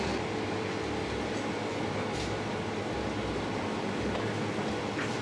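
Steady rumbling noise of a working restaurant kitchen, with a few short sharp clinks about two and a half seconds in and again near the end.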